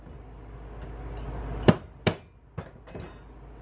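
Sharp hammer strikes on metal: two loud blows about two seconds in, half a second apart, then two lighter taps, the last ringing briefly. A rushing noise rises steadily underneath.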